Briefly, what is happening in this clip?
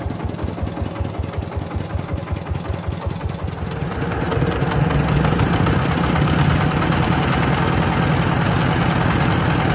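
Engine-driven mobile rice mill (paddy huller) running with a steady pulsing engine beat.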